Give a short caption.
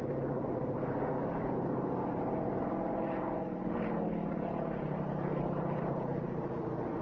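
Propeller-driven aircraft engines droning continuously in flight, their pitch wavering and sliding as the planes manoeuvre.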